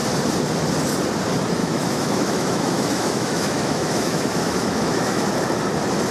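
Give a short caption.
Freight train of covered boxcars and open wagons rolling through at speed.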